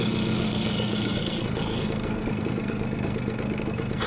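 Suzuki Samurai's single-cylinder two-stroke engine running steadily with a rapid even beat, while engine oil is fed into its carburettor intake to lubricate an engine that was run dry on petrol without two-stroke oil. A thin high whine sounds for the first couple of seconds, and there is one sharp click near the end.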